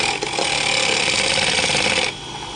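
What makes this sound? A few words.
milk frother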